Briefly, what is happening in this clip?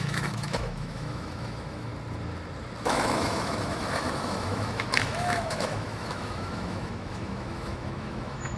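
Skateboard on asphalt next to street traffic: wheels rolling.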